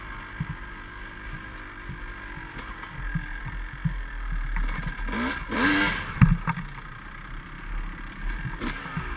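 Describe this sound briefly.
Dirt bike engine riding a rough trail, revving up and down as the throttle opens and closes.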